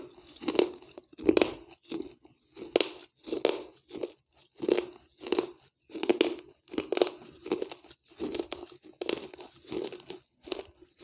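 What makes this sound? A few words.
chewing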